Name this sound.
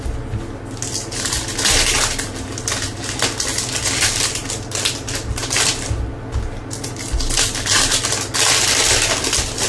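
card pack wrapper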